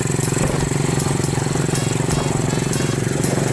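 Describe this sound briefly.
Small motorcycle engine running steadily at cruising speed, heard from on the bike while riding.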